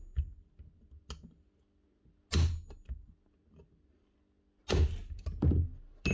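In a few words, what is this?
hammer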